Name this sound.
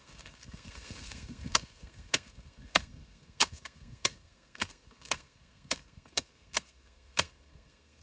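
machete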